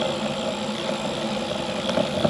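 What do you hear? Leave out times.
Bicycle riding noise: a steady hum of tyres and drivetrain with wind on the microphone.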